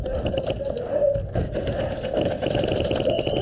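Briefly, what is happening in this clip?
Airsoft guns firing rapid full-auto bursts, a fast even run of clicks, with distant voices behind.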